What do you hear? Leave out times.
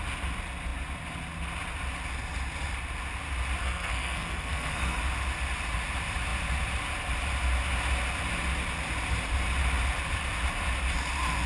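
Kawasaki KLR 650's single-cylinder engine running while riding, with wind rushing over the microphone.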